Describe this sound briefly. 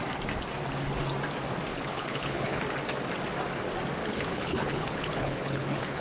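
Battered chicken pieces deep-frying in a fryer full of hot oil: a steady sizzle dotted with many small crackles.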